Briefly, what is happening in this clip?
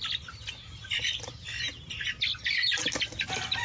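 Flock of young Sweater and Gilmore gamefowl calling: scattered clucks and chirps, with a few longer calls and crows spaced through the clip.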